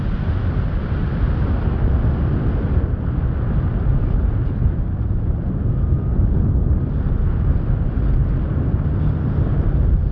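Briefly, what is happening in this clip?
Snowmobile engine running at speed, with heavy wind noise on the microphone.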